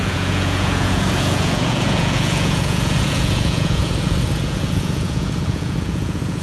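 A motor vehicle engine running steadily, getting a little louder midway and easing off again.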